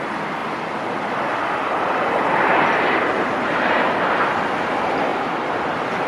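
Boeing 777-300ER's GE90-115B turbofans during the landing roll just after touchdown: a broad, rushing engine roar that swells about two and a half seconds in and stays loud.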